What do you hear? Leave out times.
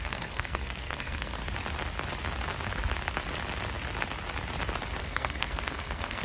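Steady rain falling, with irregular sharp taps of single drops landing close by and a low rumble underneath.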